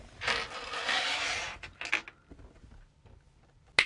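Small bolts, nuts and washers slid across a wooden tabletop by hand and set down: a scraping rush lasting about a second and a half, then a few light clicks, and one sharp click near the end.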